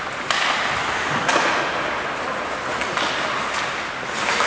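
Ice hockey play in an indoor rink: skates scraping the ice under a steady hiss, with sharp clacks of sticks and puck, the clearest about half a second and one and a half seconds in and several more near the end.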